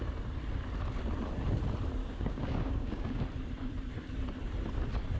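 Ibis Ripmo full-suspension mountain bike rolling fast down a dirt trail: knobby tyres crunching over dirt, gravel and dry leaves, with scattered small clicks and rattles from the bike over bumps. Wind buffets the camera microphone in a steady low rumble.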